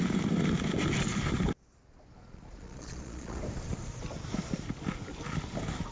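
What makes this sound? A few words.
wind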